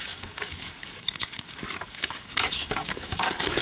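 Paper ballot slips rustling and being folded by hand, with small irregular scratches and taps, busier in the second half.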